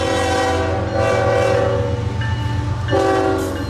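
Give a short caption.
Locomotive air horn sounding a multi-tone chord in long blasts that run into one another.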